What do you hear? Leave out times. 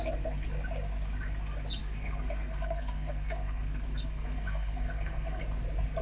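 Steady rain and dripping water, with a few short, high bird chirps scattered through it.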